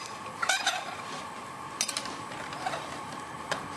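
A metal ladle knocking and scraping against the sides and rim of a large metal pressure cooker while chicken pieces are stirred in boiling liquid. There are scattered sharp clinks, a few close together about three-quarters of a second in and one near the end, over a steady background hiss.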